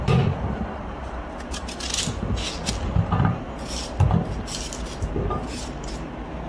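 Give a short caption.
Kitchen knife cutting through raw peeled potatoes, each cut a crisp click, with small pieces knocking into a ceramic baking dish.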